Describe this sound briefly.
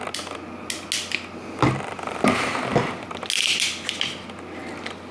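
Weidmüller PZ 10 HEX ratcheting crimp tool crimping a bootlace ferrule.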